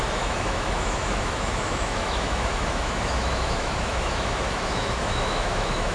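Steady outdoor background noise with faint, short high chirps scattered through it and a thin, steady high tone above them, typical of birds and insects.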